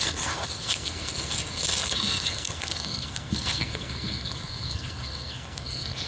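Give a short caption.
Dry straw and stubble rustling and crackling as a person moves over it and handles it.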